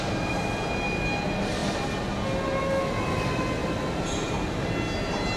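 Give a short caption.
Steady rumble of an underground metro station, with several faint high whining tones held throughout and a few short clicks.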